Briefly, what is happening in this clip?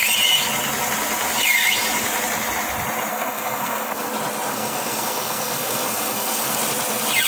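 Metal lathe cutting a brass valve stem lock nut, the tool squealing at a high, wavering pitch over the steady run of the machine.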